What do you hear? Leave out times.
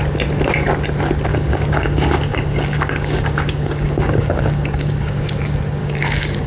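A person biting and chewing a slice of Domino's Classified Chicken pizza with chili cheese burst crust, close to the microphone: small crunches and chewing clicks come irregularly all the way through.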